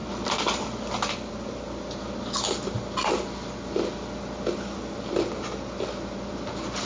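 Close-up eating sounds from someone eating grilled chicken with her fingers: a few sharp clicks and crackles of handling the food and its plastic takeaway packaging, then softer chewing smacks every half second or so. A steady low hum runs underneath.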